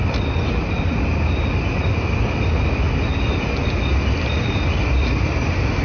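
Kawasaki M8 electric multiple-unit train approaching slowly into the station: a steady low rumble, with a steady high tone that stops near the end and faint insects chirping in short repeated pulses.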